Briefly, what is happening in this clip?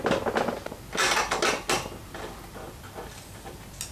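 Hand tools clinking and clattering against the metal parts of a moped's rear end in irregular bursts.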